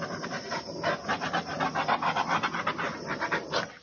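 Handheld butane torch flame running with a fast-pulsing hiss while it is swept over wet acrylic paint to pop air bubbles; it cuts off just before the end.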